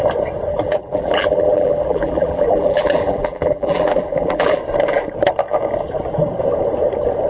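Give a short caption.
Underwater sound in a swimming pool, picked up by a submerged camera.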